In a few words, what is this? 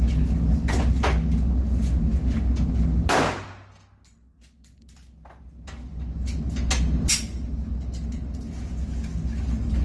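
pistol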